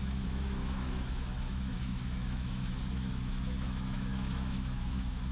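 JAC truck's diesel engine running at a steady cruise, a low even drone that holds its pitch without revving.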